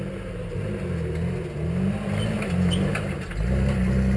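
Off-road trial buggy's engine revving under load, its note rising and falling, then louder and climbing from about three and a half seconds in as the driver accelerates.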